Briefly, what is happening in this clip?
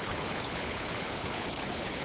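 Steady, loud wind noise buffeting a phone microphone while moving at speed, with no distinct engine note or other event.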